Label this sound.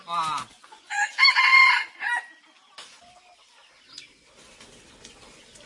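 rooster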